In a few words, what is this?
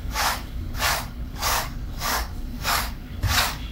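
dog brushing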